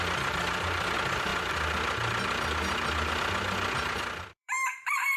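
A dense, steady, mechanical-sounding noise with low shifting notes underneath runs for about five seconds and then cuts off abruptly. Near the end a rooster crows once.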